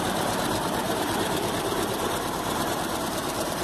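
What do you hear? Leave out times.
1965 Bedford J5L truck's six-cylinder petrol engine running at a steady idle, which the owner reckons is missing on one cylinder from a sticky valve or a faulty spark plug lead.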